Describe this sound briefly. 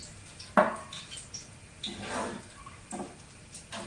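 Wooden spoon scraping and knocking against the bottom of a large aluminium pot, breaking up solid ghee in oil that is heating.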